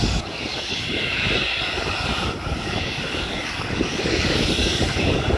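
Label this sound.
machinery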